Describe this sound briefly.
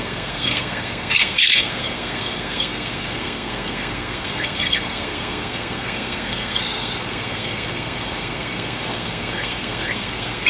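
Scattered short bird calls and chirps over a steady low background hum.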